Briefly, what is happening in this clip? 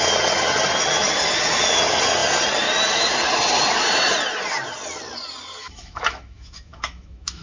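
Miter saw motor starting abruptly and running at full speed while the blade is lowered through a glued-up hardwood block, its whine wavering under the load of the cut.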